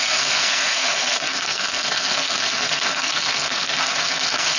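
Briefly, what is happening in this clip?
Chicken breast sizzling steadily in hot oil as it sears in a stainless steel frying pan.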